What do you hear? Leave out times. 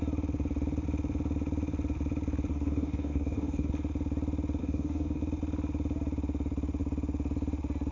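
Yamaha enduro motorcycle engine running steadily at a low, even speed.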